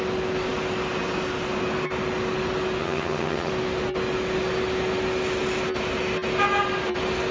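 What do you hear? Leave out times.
Airbus A380's jet engines at idle as it taxis.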